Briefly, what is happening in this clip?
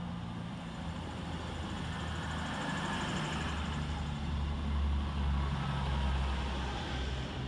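CrossCountry Class 221 Super Voyager diesel-electric multiple unit passing through the platform, its underfloor Cummins diesel engines giving a steady low drone over wheel and rail noise.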